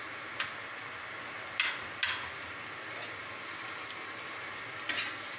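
Scrambled egg with onion and tomato sizzling in a black frying pan while a metal spatula stirs it, scraping and clacking against the pan a few times, the two loudest clacks about two seconds in.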